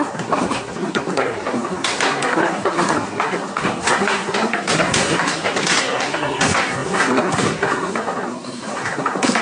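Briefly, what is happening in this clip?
Foosball table in play: the ball cracking off the player figures and rods knocking against the table, many sharp irregular clacks, over a steady background of people talking in a hall.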